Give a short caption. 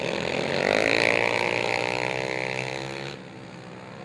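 Racing ATV engines revving hard, pitch rising and falling as the riders get on and off the throttle through the turns of a dirt oval.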